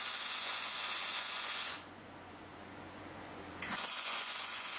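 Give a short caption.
Wire-feed welder arcing in three runs of steady crackling hiss.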